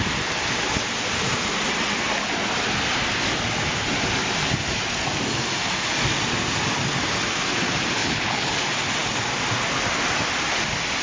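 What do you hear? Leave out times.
Torrential thunderstorm rain pouring down in a loud, steady downpour on the street and pavement. Cars pass through the water on the wet road, with a low hum from passing vehicles at a couple of points.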